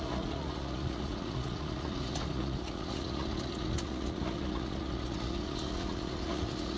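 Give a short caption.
Steady engine hum and tyre noise on a waterlogged road, heard from inside a moving car's cabin, with scattered raindrops ticking on the windshield and roof.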